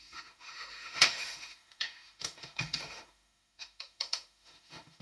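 A spoon scraping and clicking against the bowl of a mini food chopper while stirring a crumbly breadcrumb-and-cheese coating mix. There is one sharp clack about half a second in and shorter knocks after it.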